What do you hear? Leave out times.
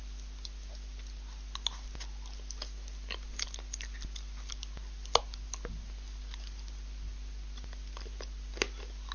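Close-miked chewing and wet mouth clicks of eating an edible clay paste, with scattered short crunches and clicks. A steady low electrical hum lies under it.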